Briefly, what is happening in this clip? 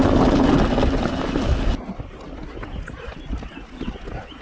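Mountain bike rolling fast over a loose rocky trail: dense crunching of tyres on rock and rattling of the bike.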